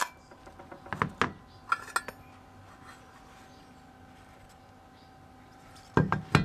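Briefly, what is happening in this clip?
Irregular metal clinks and clicks as a rusty bent steel rod and pin are worked free of a small enamelled steel cover from a vintage Rolux electric lawn mower.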